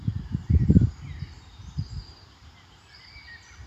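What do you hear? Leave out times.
Songbirds chirping and singing at several different pitches, with a few brief low rumbles of wind on the microphone.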